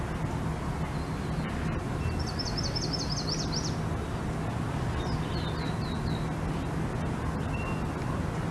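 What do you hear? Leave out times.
Small songbirds singing: quick trills of rapid high notes repeated several times.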